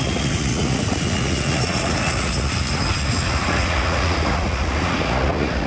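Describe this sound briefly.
Boeing 737-300's CFM56-3 turbofan engines at take-off power as the jet rolls down the runway and lifts off.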